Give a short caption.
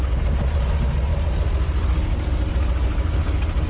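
UTB Universal U445 DT 4x4 tractor's diesel engine running steadily while the tractor drives along, heard from inside its cab as a loud, even low drone.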